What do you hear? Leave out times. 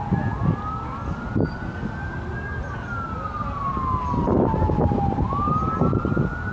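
Emergency vehicle siren sounding a slow wail: the pitch climbs quickly.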